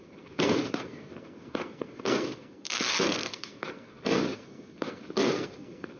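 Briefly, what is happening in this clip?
A 49-shot firework cake, TKPM2649 'Grandioznoe Priklyuchenie', firing.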